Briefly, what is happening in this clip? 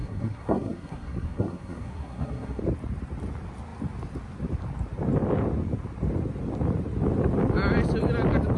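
Steady rushing of water falling into the 9/11 Memorial reflecting pool, with wind buffeting the microphone.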